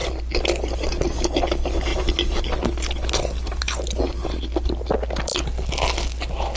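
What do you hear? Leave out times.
Close-miked biting and chewing of a pizza sandwich filled with chicken bites and Caesar salad, crunching throughout.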